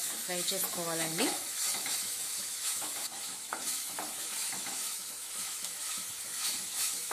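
Onion masala with green chillies and curry leaves sizzling in hot oil in a kadai, stirred and scraped round the pan with a wooden spatula, with a few light scrapes and taps of the spatula on the pan.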